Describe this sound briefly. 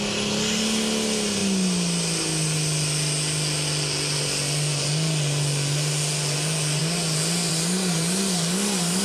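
Turbocharged International Harvester pulling tractor under full load pulling a weight sled.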